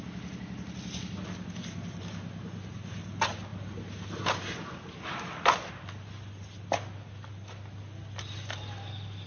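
Dry sand, ash and cement powder scooped by hand and poured back into a plastic tub: a soft hiss of falling powder, with several sharp taps and a steady low hum underneath.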